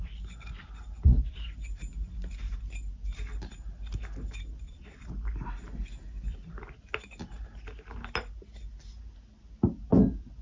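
Metal handling sounds as the steel fin assembly of a deactivated 81mm mortar round is unscrewed from the shell body: faint scrapes and clicks, a knock about a second in, then two loud knocks in quick succession near the end as the metal parts are set down on a wooden tabletop.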